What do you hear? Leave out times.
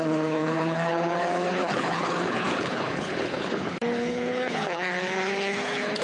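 Rally cars' engines revving hard at full throttle, a Volkswagen Polo GTI Rally2 and later a Renault Clio. The pitch climbs repeatedly through the gears, drops sharply at each shift, and falls and rises again through the corners.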